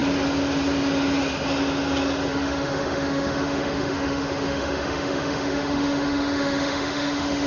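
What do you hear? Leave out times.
Liebherr 746 crawler dozer working, its engine running steadily with a constant humming tone over a dense mechanical noise.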